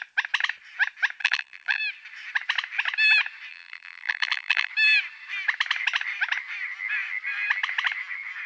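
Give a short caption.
Birds calling.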